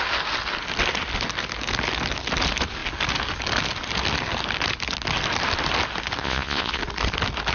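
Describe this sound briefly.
Steady crackling noise with a low rumble: wind and handling noise on the microphone of a handheld camera as it is carried about.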